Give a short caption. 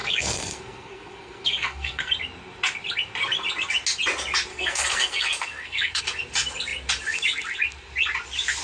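Budgerigar with a missing upper beak chattering softly: runs of quick, high chirps and warbles broken by short pauses.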